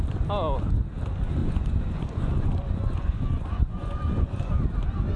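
A horse galloping on turf, its hoofbeats under heavy wind buffeting on a helmet-mounted microphone. A voice calls out briefly with a falling pitch about half a second in, and a voice carries on through the second half.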